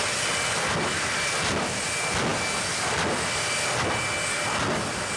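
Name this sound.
jet engine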